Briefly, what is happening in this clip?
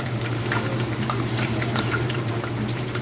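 Hot oil sizzling steadily as folded corn tortillas deep-fry into tacos dorados in a wide steel pan, with many small crackling pops. A low steady hum runs underneath.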